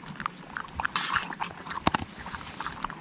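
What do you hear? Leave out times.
Dog eating kibble from a hand-held collapsible silicone bowl: irregular crunching and small clicks of chewing.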